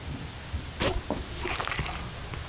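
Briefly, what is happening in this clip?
A cat eating from a bowl: steady chewing, with many quick small clicks and crunches.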